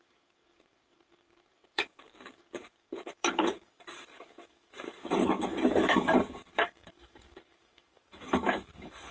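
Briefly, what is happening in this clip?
Batoning.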